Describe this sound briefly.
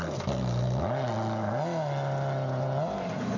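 Rally cars driven hard on loose gravel: engines revving up and falling back through gear changes, with gravel and stones spraying from the tyres.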